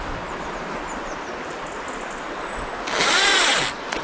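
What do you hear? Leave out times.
Fly reel's click-and-pawl ratchet buzzing in short bursts, about eight of them, as a hooked fish is played on the rod. A steady rush of river water runs beneath.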